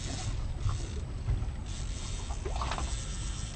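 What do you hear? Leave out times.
Wind buffeting the microphone on an open boat, with the choppy bay water sloshing against the hull.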